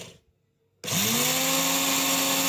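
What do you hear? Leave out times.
Electric spice grinder with a glass jar grinding whole dry spices (carom seeds, cumin, coriander seeds, cloves, chilli) into powder.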